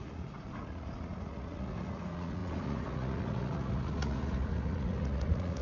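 Engine of a four-wheel-drive dual-cab ute running at low revs as it crawls down a grassy slope, growing steadily louder as it comes closer, with a few sharp clicks and knocks from the vehicle moving over the rough ground.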